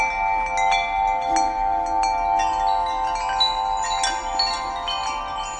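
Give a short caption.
Soothing background track of ringing, tinkling chimes over a steady sustained tone.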